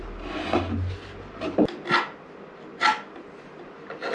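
Wood scraping and rubbing, from a plywood motor board being worked by hand. There are about four short, separate scrapes roughly a second apart, and a sharp knock a little before two seconds in.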